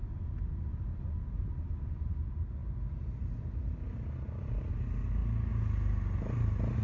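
A motorcycle engine coming up close behind, growing louder over the last few seconds and loudest at the end, over a steady low engine and road rumble.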